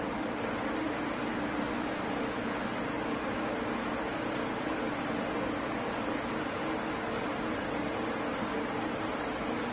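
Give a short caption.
HVLP spray gun spraying stain in a series of passes, its hiss starting and stopping with each trigger pull.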